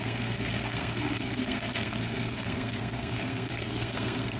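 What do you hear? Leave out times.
Foaming cleaning product in a glass beaker fizzing steadily and faintly as its bubbles rise and pop while it reacts with the test liquid.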